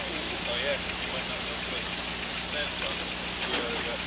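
Steady hiss-like background noise with a low steady hum, and faint distant voices now and then.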